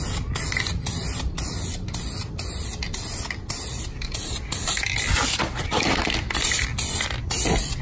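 Aerosol spray can of red leather dye hissing in short passes about twice a second, laying a light first coat on a leather car seat. A louder scuffing rustle comes about two-thirds of the way through.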